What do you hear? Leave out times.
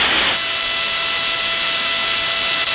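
Low-level steady hiss from the broadcast audio line.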